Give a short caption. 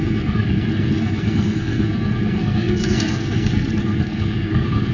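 Boat's outboard motor idling steadily.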